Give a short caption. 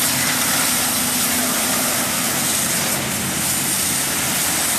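Water spraying from a hand-held hose nozzle against the steel inside of a concrete mixer truck's drum, a steady hiss over the steady low hum of the truck's engine running.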